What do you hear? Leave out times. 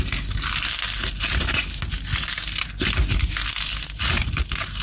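Soft, glitter-coated clay being squeezed, kneaded and pulled apart in the hands, making close, crackly crunching and tearing sounds in quick irregular bursts.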